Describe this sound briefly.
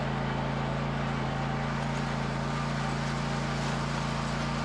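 Husqvarna MZ52 zero-turn mower's engine running steadily as the mower drives along, a constant low drone.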